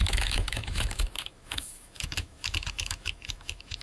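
Typing on a laptop keyboard: quick, irregular keystroke clicks, with a short pause about one and a half seconds in.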